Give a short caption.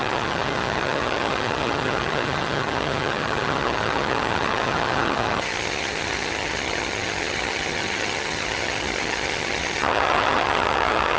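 River water flowing and rippling over stones, steady and even.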